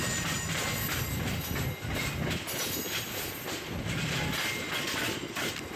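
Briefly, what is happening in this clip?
Amtrak passenger coaches rolling past at speed, their wheels clicking over rail joints, with wind buffeting the microphone.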